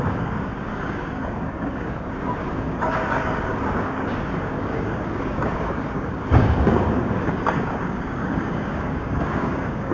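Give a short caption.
Ice hockey play on an action camera's microphone: a steady rumbling noise with about six sharp knocks from sticks, puck or bodies.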